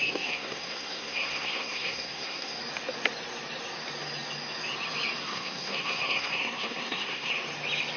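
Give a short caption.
Insects calling: a steady high-pitched whine.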